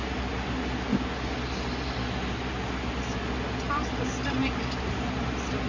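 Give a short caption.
Knife blades knocking against a glass tabletop while raw chicken is cut up.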